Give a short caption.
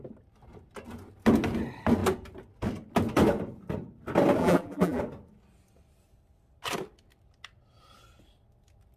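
Sheet-metal casing of a scrapped microwave oven being handled on concrete: a series of thunks and clanks as it is shifted and turned over, coming in several clusters with quiet gaps between.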